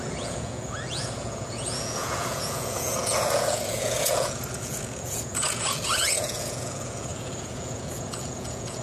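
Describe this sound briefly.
Dromida RC car's brushless motor on a 2S LiPo battery, whining up and down in pitch in repeated bursts as the car accelerates, brakes and turns, with tyre scrapes and clicks on asphalt.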